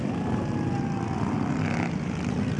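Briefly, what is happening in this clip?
A line of cruiser motorcycles riding past, their engines running loud and low one after another; the pitch falls as the first bikes go by.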